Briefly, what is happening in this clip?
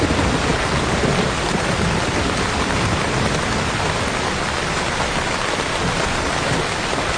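Steady rain falling on wet pavement and street, a continuous hiss.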